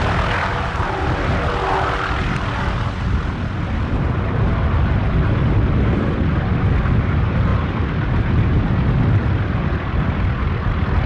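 Helicopter flying over: a loud, steady low drone of its rotor and engine.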